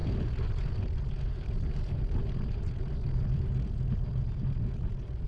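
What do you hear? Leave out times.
Wind buffeting the microphone of a camera on a moving bicycle: a loud, uneven low rumble.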